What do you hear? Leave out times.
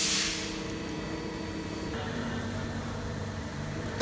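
Hydraulic embossing press running.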